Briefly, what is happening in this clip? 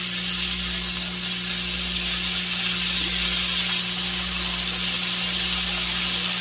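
Raw bacon-wrapped steak pieces being set into a nonstick frying pan with scattered soft taps and handling noises.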